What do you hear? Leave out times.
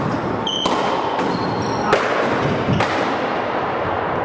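Paddleball rally in an enclosed court.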